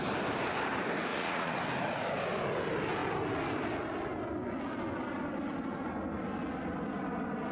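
Babur cruise missile in flight just after launch: a loud rushing engine noise whose pitch falls over the first few seconds as the missile moves away, settling into a steady drone.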